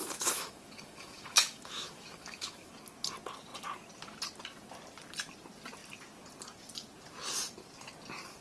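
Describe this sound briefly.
Close-up eating sounds of a man chewing mouthfuls of rice and coconut-milk-stewed tilapia eaten with his fingers: many short wet clicks and irregular louder chewing bursts.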